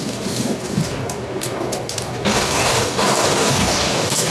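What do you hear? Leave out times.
Sea snail shells clicking and clattering against each other as a hand rummages through a box of them.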